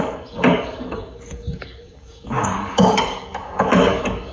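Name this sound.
wrench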